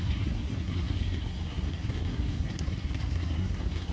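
Mid-1960s Ford Thunderbird's V8 engine running with a steady low rumble at low speed as the car rolls slowly past.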